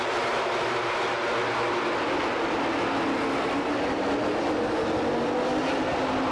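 Ducati Desmosedici GP21 MotoGP bike's V4 engine running at low pit-lane revs as the bike pulls out of the garage and rolls down pit lane. The note dips at first, holds fairly steady, then climbs slowly near the end.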